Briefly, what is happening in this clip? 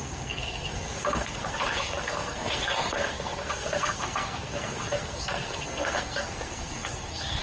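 A steady high-pitched insect trill that pulses evenly.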